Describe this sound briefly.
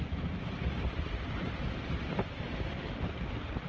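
Wind-driven heavy rain beating on a car, heard from inside the cabin, with gusty wind buffeting and a low rumble underneath.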